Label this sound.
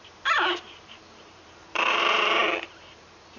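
dog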